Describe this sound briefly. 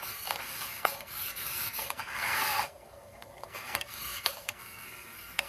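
A toy RC wheel loader's small electric drive motor and gearbox whining on and off, its pitch rising and falling as it drives and stops, with scattered clicks.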